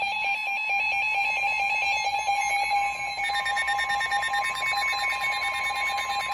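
Several weather alert radios sounding their alarm tones together for a flash flood warning: a steady, rapidly pulsing beep, joined about three seconds in by a second, higher steady tone, the NOAA Weather Radio warning alarm tone.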